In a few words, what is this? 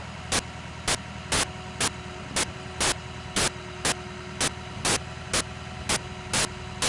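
truck engine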